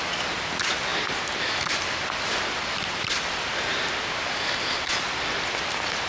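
Scandi-ground neck knife carving wood in reverse-grip cuts: about four sharp, short slicing strokes a second or two apart, with a few fainter ticks between them.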